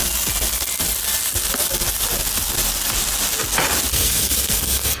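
Beef steak strips sizzling on an oiled steel fire plate over a wood fire, a steady frying hiss with a couple of sharp pops. The hiss drops away suddenly near the end.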